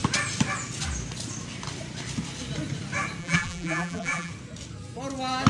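A dog barking, four quick barks in a row midway through, over the voices of players, with a basketball thudding on a dirt court now and then.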